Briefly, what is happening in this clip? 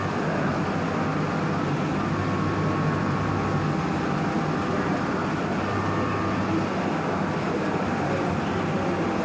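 CNC machining centre roughing aluminium under flood coolant with a 16 mm four-flute carbide end mill at high spindle speed: a steady rush of cutting and coolant spray.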